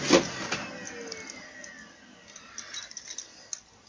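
A drill motor winding down with a falling whine after boring a hole in plasterboard, with two sharp knocks near the start. Near the end come faint light metallic clicks as a hollow wall anchor is handled.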